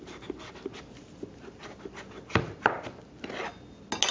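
Kitchen knife shaving the skin off a whole green papaya: a run of short scraping strokes, with a few sharp knocks about halfway through and two longer, louder scrapes near the end.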